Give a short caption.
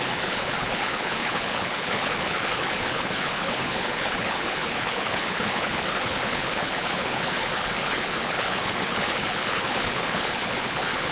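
Small waterfall falling in thin streams onto rock and a pool, a steady splashing patter like heavy rain.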